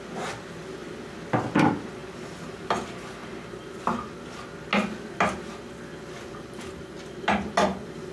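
Wooden spoon stirring in a cooking pot on a gas stove, knocking against the pot about eight times. Several of the knocks come in quick pairs, and the loudest are about one and a half seconds in and near the end.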